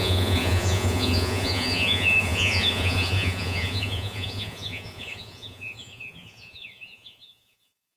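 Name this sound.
birdsong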